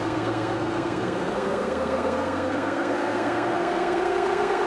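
A 2003 Nissan Patrol's 3.0-litre turbo diesel engine running hard under load on a chassis dyno, with the tyres driving the dyno rollers. The pitch climbs slowly as the run builds.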